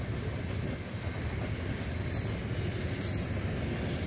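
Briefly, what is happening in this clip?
Freight train of covered hopper cars rolling past: a steady heavy rumble and clatter of steel wheels on rail, with brief high-pitched hisses now and then.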